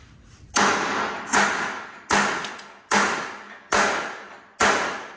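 Hammer striking a bolt on the steel frame rail of a 1971 Chevy C10, six evenly paced blows about a second apart, each ringing out metallically before the next.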